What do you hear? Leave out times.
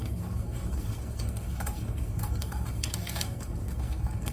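A whisk beating wet cake batter of eggs, sugar and oil in a glass bowl, with liquid sloshing and scattered sharp clinks as it knocks against the glass, over a steady low hum.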